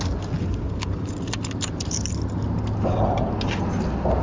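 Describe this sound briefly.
Bass boat's motor humming steadily on the water.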